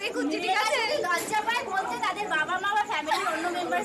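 Only speech: several women talking over one another in lively chatter.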